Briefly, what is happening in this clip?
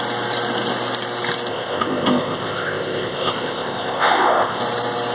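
Pharmafill powered rotary turntable and bottle conveyor running: a steady motor and drive hum, with scattered light knocks of plastic bottles against each other and the guide rails.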